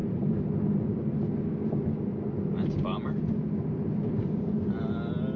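Steady road and tyre rumble inside a moving Tesla's cabin at road speed, with a short voice-like sound about three seconds in.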